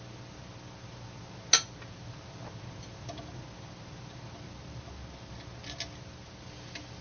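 Sharp clicks and light ticks of a resistor's wire leads being bent and fitted into a guitar-amp eyelet board held in a metal helping-hands clamp. One loud click comes about one and a half seconds in, a few small ticks follow, and a quick double click comes about five and a half seconds in.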